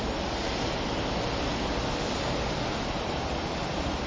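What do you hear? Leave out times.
MTR Kwun Tong Line metro train running on an elevated viaduct: a steady rail rumble, with wind buffeting the microphone.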